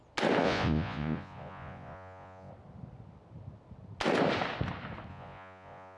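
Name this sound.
shotgun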